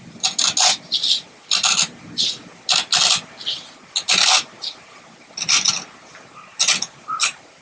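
A paper knife slitting the folded edge of an uncut double-leaf (fukuro-toji) book page. It is a faint series of short, irregular rasping strokes of blade through paper, about one or two a second, with a duller knock near the end.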